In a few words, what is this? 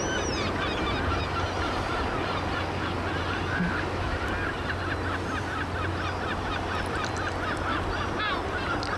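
bird flock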